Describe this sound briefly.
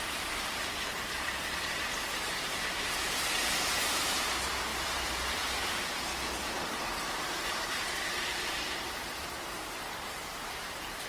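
Steady rain falling and splashing on surfaces, an even hiss with no distinct drops standing out.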